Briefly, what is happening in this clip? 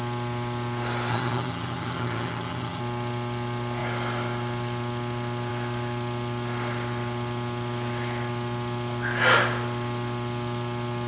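Steady electrical mains hum.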